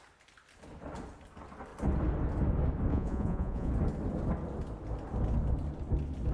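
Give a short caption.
Steady rain with scattered ticks of drops on a hard surface.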